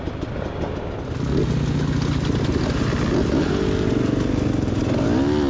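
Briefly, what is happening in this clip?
Dirt bike engine running and revving, its pitch rising and falling with the throttle.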